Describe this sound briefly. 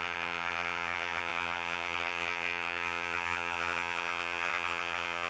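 Airbus A320-family jet engines at takeoff power on a wet runway, a steady broad roar.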